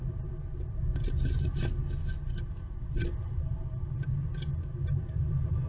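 Blue tit scrabbling into and moving about a wooden nest box, its claws scratching and tapping on the wood: a flurry of scratches about a second in, a sharper knock about three seconds in, then a few lighter scratches, over a steady low rumble.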